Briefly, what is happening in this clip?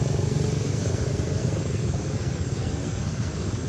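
A steady low rumble with no clear source.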